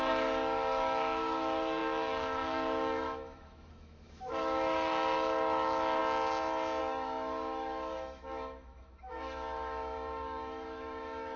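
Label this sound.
train horn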